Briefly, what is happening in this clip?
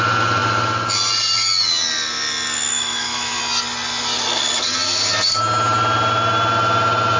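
Small table saw running with a steady hum and whine.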